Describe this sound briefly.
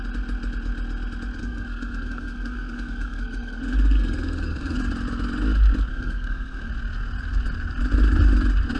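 Dirt bike engines running slowly, with a few short throttle blips.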